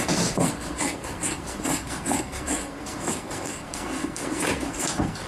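Scissors snipping through two doubled-over legs of denim jeans at once: a run of short cuts, about two or three a second.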